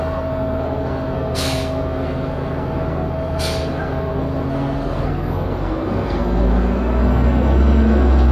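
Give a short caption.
MTA Orion VII hybrid-electric transit bus idling with a steady drive whine.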